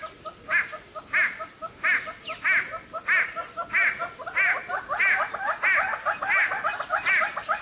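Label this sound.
animal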